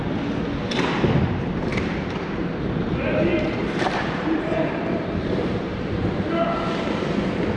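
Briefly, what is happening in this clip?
Ice hockey play in an indoor rink.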